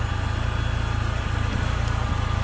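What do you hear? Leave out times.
Lada Niva Travel's 1.7-litre four-cylinder petrol engine running steadily while the car drives, a constant low rumble with no revving.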